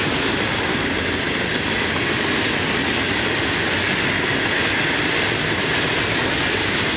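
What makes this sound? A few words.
freight train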